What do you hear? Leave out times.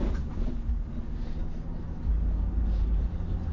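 Vehicle engine and road noise heard from inside the cab while driving, a steady low drone.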